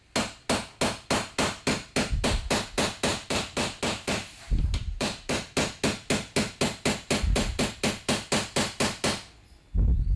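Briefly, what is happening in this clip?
A hammer tapping a steel 3/16 punch to drive a dowel pin out of the barrel end of a Pneu-Dart Model 178 dart projector.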